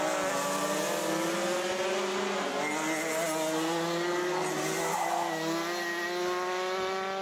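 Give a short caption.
Several two-stroke kart engines racing on a circuit, their pitch climbing steeply as the karts accelerate and dropping as they lift off and brake, over and over as they pass.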